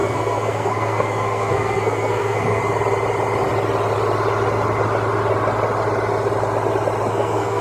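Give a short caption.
Engine of a track-laying machine running steadily, a constant low hum with an even drone above it.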